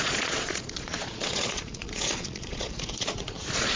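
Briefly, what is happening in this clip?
Plastic bags being crinkled and rustled on and off, with short pauses between bouts of handling.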